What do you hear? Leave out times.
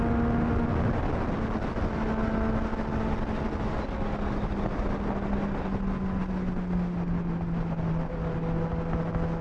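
Yamaha sport motorcycle's engine at highway speed under a steady rush of wind noise.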